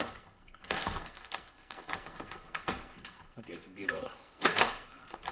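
Paintbrushes clattering and clicking as they are sorted through in search of a fan brush, in irregular bursts with the loudest clatter near the end.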